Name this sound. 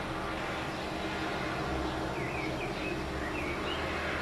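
ambience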